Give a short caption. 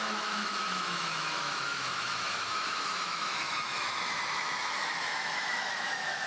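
Tuned VW Golf R's turbocharged four-cylinder at full throttle on a chassis dyno through its Scorpion turbo-back exhaust.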